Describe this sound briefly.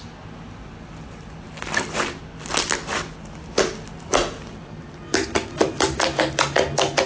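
Thick butter slime made with soft clay being pressed and poked with fingers, making small clicking pops.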